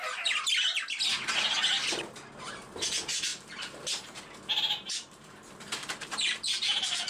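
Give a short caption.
A flock of budgerigars chattering and squawking nonstop in a dense, warbling jumble.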